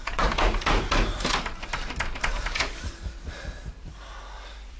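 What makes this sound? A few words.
door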